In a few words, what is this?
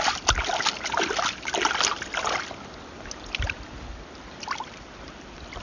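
water splashing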